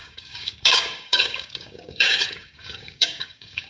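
A spoon stirring wet potato pieces in a metal pressure cooker pot, scraping against the pot in separate strokes roughly once a second, with lighter scrapes between.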